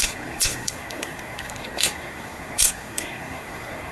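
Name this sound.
pistol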